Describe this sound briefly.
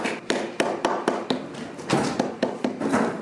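Bootmaker's lasting hammer tapping tacks through a leather boot upper into the last around the toe, in quick runs of light strikes separated by short pauses.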